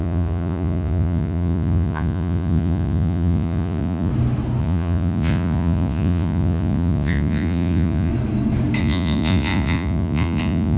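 Metal chopsticks clinking and tapping against a ceramic plate, once about halfway through and then in a quick cluster of taps near the end, over a steady low hum.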